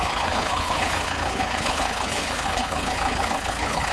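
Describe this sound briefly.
4BT Cummins turbocharged four-cylinder diesel in a 1952 Ford F5 truck running, a low steady engine sound with a whistle-like tone above it that dips and rises in pitch.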